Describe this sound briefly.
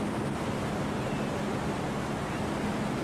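Ocean surf breaking and washing around coastal rocks: a loud, steady rush of waves with no pauses.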